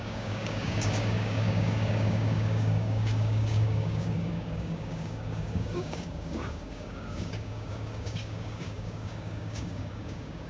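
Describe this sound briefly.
Interior noise of an NMBS MS75 electric multiple unit: a steady low hum with scattered clicks and rattles.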